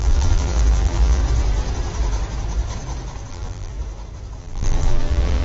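Pencil scratching on paper in continuous drawing strokes, starting suddenly and growing louder again about five seconds in, with a few light ticks near the end.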